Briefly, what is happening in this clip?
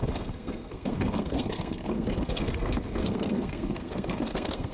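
Mountain bike rattling down a rocky downhill trail: a constant clatter of sharp knocks as the bike hits stones, over a steady rush of tyre noise, rising and falling in loudness with the terrain.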